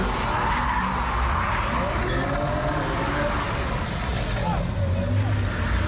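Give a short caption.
A car's engine revving up and down over and over while its tyres squeal and skid on the asphalt as it does doughnuts, with crowd voices underneath.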